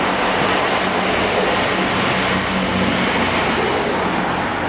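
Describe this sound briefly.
Diesel bus and coach engines running close by.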